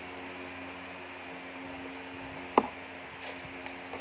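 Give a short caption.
A fabric garment being shaken out with a few sharp snaps and a little rustling.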